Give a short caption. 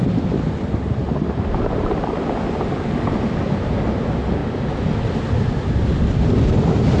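Surf washing up a cobble beach, the waves tumbling the loose cobblestones against each other, with wind buffeting the microphone.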